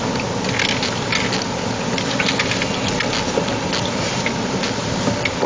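Car cabin while driving slowly: a low, steady hum of engine and road, with scattered faint light ticks and rustles.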